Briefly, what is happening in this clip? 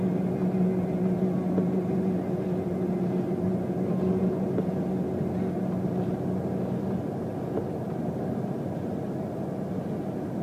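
Rough storm sea and surf breaking against a sea wall, a steady low rumble.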